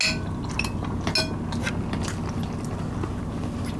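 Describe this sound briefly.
Close-miked eating: chewing and biting of sticky rice and roast chicken, with scattered sharp clinks of metal spoons against a glass bowl and dishes, over a steady low room hum.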